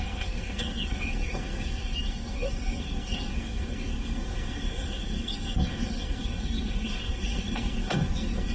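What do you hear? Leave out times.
Songbirds chirping over a steady low background hum.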